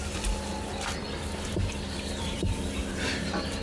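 Garden hose spray watering pumice substrate in a large bonsai pot, water pattering on the gravel, with a few short knocks. This is the copious soaking given right after repotting.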